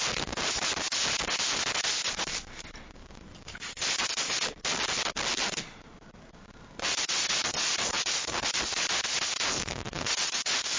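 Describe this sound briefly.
Loud, dense crackling noise like heavy static, with a few short breaks where it drops away.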